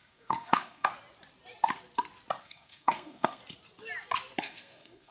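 Rubber handball rally in one-wall handball: the ball is slapped by hand, smacks off the concrete wall and bounces on the court. It makes a quick series of sharp smacks that starts about half a second in.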